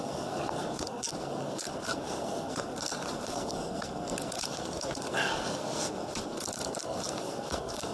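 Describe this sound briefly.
Point of a D2-steel knife being jabbed and twisted into a frozen, hard wooden board. Irregular sharp cracks and crunches come as the wood fibres split and chips break away, sometimes several in quick succession.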